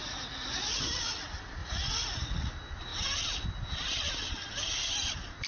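Electric drive motor and gears of a 1/10-scale HSP RC rock crawler whining in short bursts of throttle, roughly once a second, as its snow-packed stock tires lose grip on the steep snowy slope. A sharp click near the end.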